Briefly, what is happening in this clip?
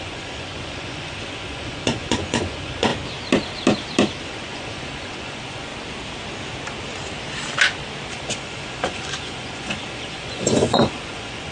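Knife blade chopping at a bamboo pole.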